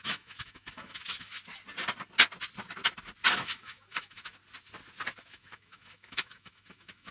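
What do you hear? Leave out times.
Scattered clicks, clinks and knocks as a perforated metal strap and pine boards are handled.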